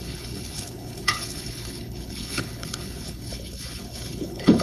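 Slotted spatula stirring sugar-coated mulberries in a glass bowl, macerating them to draw out their juice: a soft, faint rustling with a couple of light clicks. There is one brief louder pitched sound near the end.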